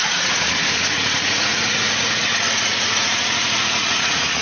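Rebuilt Chrysler 331 Hemi V8 on its first start in decades: it catches after cranking about half a second in and runs steadily for about four seconds, then begins to die near the end.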